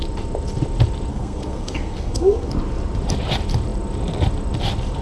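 Kittens playing with a felt basket, knocking it about and tipping it over: scattered light knocks and scuffs over a steady low hum, with one short rising squeak about two and a half seconds in.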